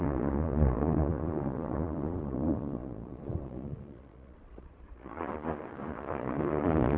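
Thunder rolling over rain: a long rumble that dies down about three and a half seconds in, then another peal builds in its place.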